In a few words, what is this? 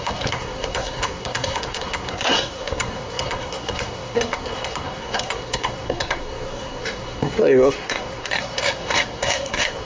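computer keyboard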